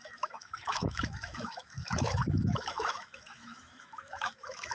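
Seawater sloshing and splashing close to the microphone in small, irregular splashes and trickles, with a louder spell of splashing a little over one and a half seconds in.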